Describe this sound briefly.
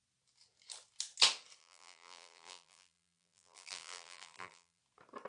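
Cardboard box of Modesa deodorant bar soap being torn open by hand.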